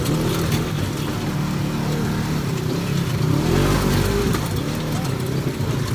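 Polaris RZR side-by-side's engine running under way, its revs rising and falling.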